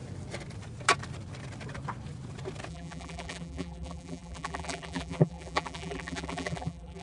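Gloved hands pressing and smoothing raw minced meat around a whole cauliflower on a stainless steel tray: soft wet pats and small clicks, with a sharper click about half a second in.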